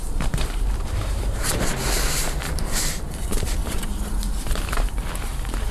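Reformed gym chalk discs crumbled and squeezed in bare hands over a bowl of loose chalk powder: soft, irregular crunching and crackling with scattered sharper clicks, densest about two to three seconds in.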